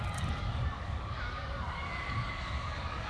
OŠ Frana Erjavca, Nova Gorica, Slovenija - OŠ Frana Erjavca
An outside recording of kids playing inside the gym.
Nova Gorica, Slovenia